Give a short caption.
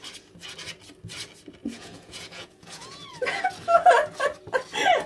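Kittens play-fighting in a cardboard box lined with newspaper: small claws scratch and scrabble on the cardboard and paper.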